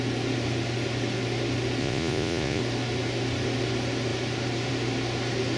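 Room tone: a steady low hum under an even hiss.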